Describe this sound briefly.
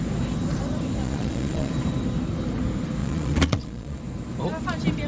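Steady rumble of aircraft and ground equipment running on an airport apron, with a faint high whine, giving way to the quieter hum of an airliner cabin during boarding.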